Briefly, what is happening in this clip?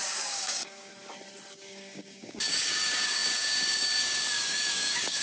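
A mitre saw cuts pine: the blade spins up and winds down with falling whines.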